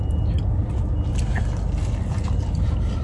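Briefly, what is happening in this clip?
A sauce packet being squeezed and a sandwich handled: a few faint clicks and rustles over a steady low rumble inside a car.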